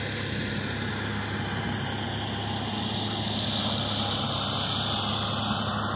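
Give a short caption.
Heavy diesel earthmoving machines working in the distance.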